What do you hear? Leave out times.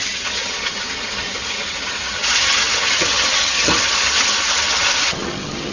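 A spoon stirring a sauce of soy sauce and cornstarch in a glass measuring cup, clinking sharply against the glass a few times.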